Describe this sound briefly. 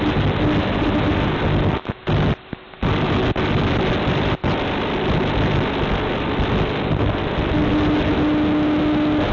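Loud hiss of an FPV model aircraft's analog video-link audio, carrying a steady whine from its electric motor and propeller.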